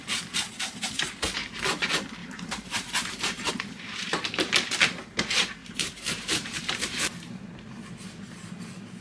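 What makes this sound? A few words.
fish scaling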